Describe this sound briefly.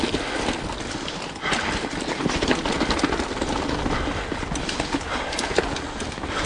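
Mountain bike riding fast down a rocky trail: a steady clatter of tyres on stones and the bike rattling over bumps, with a low wind rumble on the camera microphone.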